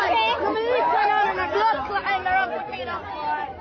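Speech: a woman talking with wide swings in pitch, with other voices chattering behind her.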